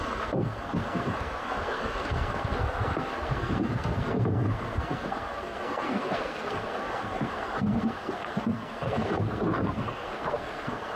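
River water rushing and lapping around the hull of a flat-bottomed wooden toue being poled along, with irregular knocks and splashes from the wooden pole.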